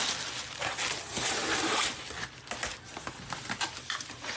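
Plastic inflatable air-cushion packing pillows crinkling and rustling as a hand pushes through them. The crackle is busiest in the first couple of seconds and thins out after that.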